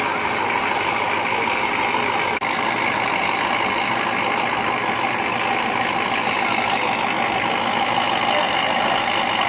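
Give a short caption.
Steady loud noise of vehicles running.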